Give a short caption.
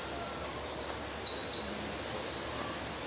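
Tropical night chorus of insects: a steady high buzz with a fast pulsing pattern.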